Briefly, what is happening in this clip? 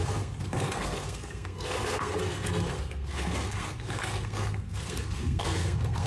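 Napa cabbage leaves being pressed down into salt water and turned over in a stainless-steel sink while being brined for kimchi: water sloshing and trickling with the rustle and squeak of wet leaves.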